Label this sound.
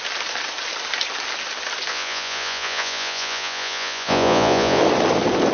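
wind and surf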